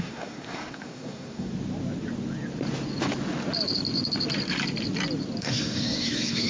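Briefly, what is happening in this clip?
Feeder rod being cast and its spinning reel worked: a few sharp clicks.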